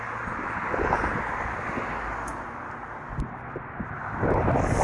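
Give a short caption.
Road traffic on a bridge with wind buffeting the microphone: a steady rumble of passing vehicles.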